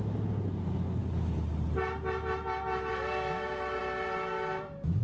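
Car engine running at low speed, then a long car-horn blast of about three seconds that starts about two seconds in. The horn sounds as a chord of several notes, a higher note joins partway through, and it cuts off abruptly.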